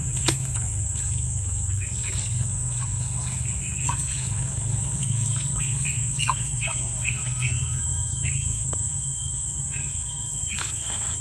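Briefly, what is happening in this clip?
Tropical riverside ambience.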